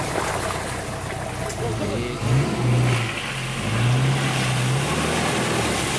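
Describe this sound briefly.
Off-road 4x4's engine working under load.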